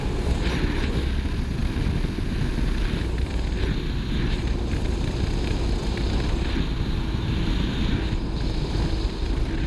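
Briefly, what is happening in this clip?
Speedboat engine running steadily under way, a constant low drone with a slight drift in pitch, mixed with wind and water rushing past.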